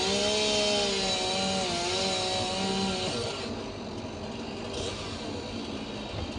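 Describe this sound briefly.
Stihl two-stroke chainsaw running at full throttle, cutting through a log, its pitch dipping and recovering as the chain bites into the wood.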